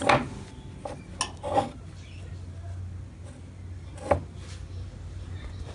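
Brittle pieces of clear polystyrene CD case clacking as they are dropped into a metal springform tin of half-melted plastic: one sharp clack just after the start, a few lighter clicks over the next second and a half, and one more about four seconds in. A faint low hum runs underneath.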